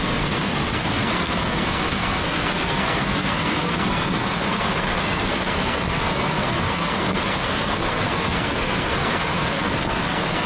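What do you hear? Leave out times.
Mountain stream rushing over rocks, a steady rush that slowly fades as the listener moves away from it. A few sharp clicks stand out over it.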